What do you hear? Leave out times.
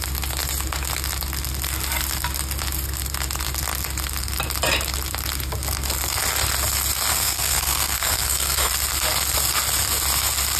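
Fried rice sizzling in a stainless-steel honeycomb pan while a wooden spatula stirs and tosses it, a steady hiss with repeated scraping strokes.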